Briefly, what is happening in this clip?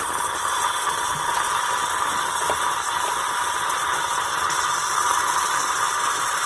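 Bosch Tassimo Vivy 2 pod coffee machine brewing from a T-disc: its pump runs with a rattle while hot coffee streams into a mug.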